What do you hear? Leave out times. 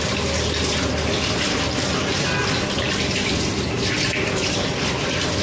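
A slotted spoon spreading thick, wet chicken and mushroom sauce over rice in a pot: steady wet scraping and squishing, with scattered small clicks.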